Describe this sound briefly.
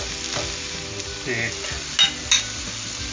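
Chicken burger patties sizzling on a stovetop griddle, a steady hiss.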